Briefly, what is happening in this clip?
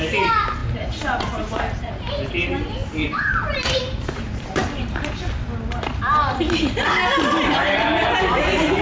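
Badminton rally: sharp clicks of rackets striking a shuttlecock again and again, echoing in a large hall.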